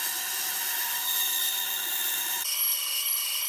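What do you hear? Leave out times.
Bandsaw running and cutting 9mm plywood, a steady whine with several high tones.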